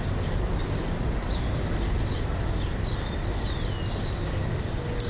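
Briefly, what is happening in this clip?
Small birds chirping repeatedly, short rising and falling chirps, over a steady low background rumble of outdoor ambience.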